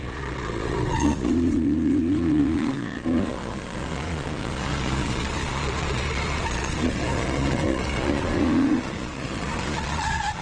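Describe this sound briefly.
Racing dirt bike engines revving hard on an off-road course, pitch climbing and dropping again and again as the riders shift and get on and off the throttle, louder as they pass close.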